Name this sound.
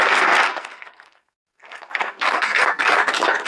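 applause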